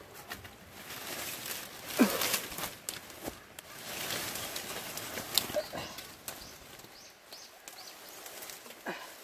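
Dry brush and wild rose brambles rustling and crackling as the vines are pulled and dragged out by hand, with scattered twig snaps and clicks, the sharpest about two seconds in.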